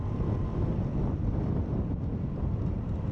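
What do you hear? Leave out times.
Motorcycle riding along at steady speed: the engine runs with its note drifting slightly up and down under heavy wind rumble on the camera microphone.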